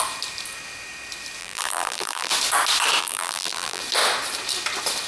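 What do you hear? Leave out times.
Table tennis rallies: the ball clicking back and forth off the paddles and the table in quick succession. The clicking comes in about four runs, with short pauses between points.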